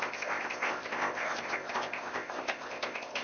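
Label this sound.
applause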